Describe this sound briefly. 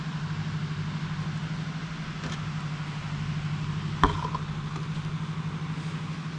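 An engine running steadily at a low, even idle.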